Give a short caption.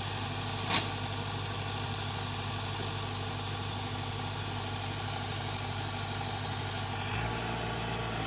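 Case 580K backhoe loader's diesel engine running steadily while the backhoe arm works.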